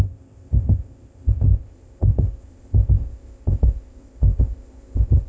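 Loud, steady heartbeat-like double thumps, a lub-dub pair about every three quarters of a second, over a low hum.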